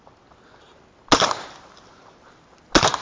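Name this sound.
shotgun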